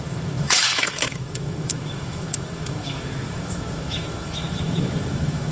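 A single gunshot at the hanging dead bird: one sharp, loud crack about half a second in, followed half a second later by a fainter crack.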